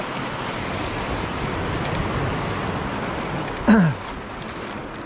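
Steady rush of churning, swirling water against a concrete wall, with wind. About four seconds in, a man gives a brief exclamation that falls in pitch.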